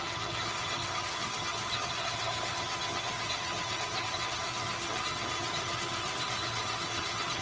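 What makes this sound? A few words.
lathe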